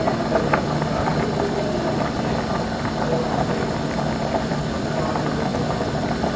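Creamy sauce with sausage and mushrooms simmering in a pan, bubbling with small scattered pops over a steady low hum.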